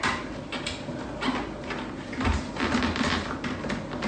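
Plastic face shield being worked onto a motorcycle helmet's side pivot mechanism: irregular light clicks, taps and plastic-on-plastic scraping, busier in the second half.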